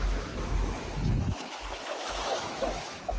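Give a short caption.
Small sea waves washing against a rocky shoreline, swelling and falling.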